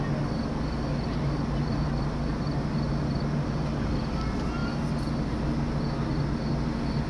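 A cricket chirping steadily, short high chirps about twice a second, over a steady low hum.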